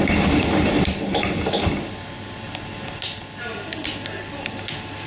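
AKAI front-loading washing machine tumbling its wash, sudsy water sloshing in the drum. The tumbling stops about one and a half seconds in, and in the pause a few sharp ticks sound.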